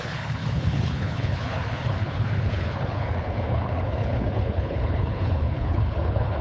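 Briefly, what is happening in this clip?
Boeing 737-800's CFM56-7B turbofan engines at takeoff power during the takeoff roll.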